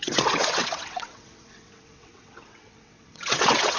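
Two splashes of water at the side of the boat, about three seconds apart, as a large mandarin perch held at the surface thrashes and is let go.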